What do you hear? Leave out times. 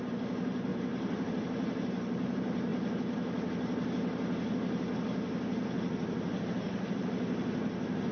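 Schweizer 300CBi helicopter's four-cylinder Lycoming piston engine running steadily after start-up, a loud even hum heard from inside the cockpit.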